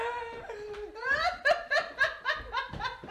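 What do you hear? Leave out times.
Women laughing hard together in rapid, high-pitched pulses.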